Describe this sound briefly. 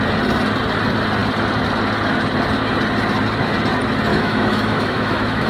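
John Deere 5055D tractor's three-cylinder diesel running steadily under PTO load, driving a John Deere 348 small square baler as it picks up and bales hay.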